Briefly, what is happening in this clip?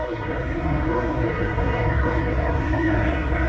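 GE Dash 8-40CM diesel locomotive's air horn sounding a loud chord in repeated long blasts with short breaks, warning at a grade crossing as the train approaches. Beneath it, the rumble of the engine and wheels grows as the locomotive comes close, and the horn's pitch drops slightly as it passes.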